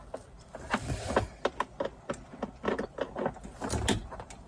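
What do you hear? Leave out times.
Hand tools and plastic parts clicking, clinking and rattling in irregular bursts while working on the heater blower resistor and its wiring under a VW Transporter T5 dashboard. There is a scatter of sharp single clicks.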